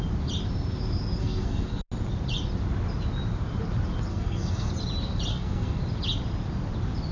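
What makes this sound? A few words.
bird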